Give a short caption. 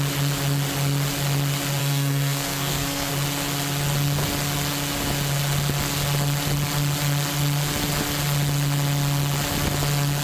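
HMF U580 quadcopter's Gartt 3508 brushless motors and propellers droning steadily under flight, heard from the onboard camera, with a noisy hiss of air over the microphone.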